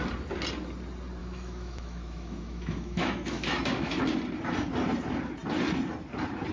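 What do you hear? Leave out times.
Hyundai excavator running with a steady low engine hum, while its bucket scrapes and grinds through rock and gravel again and again in a water-filled pit.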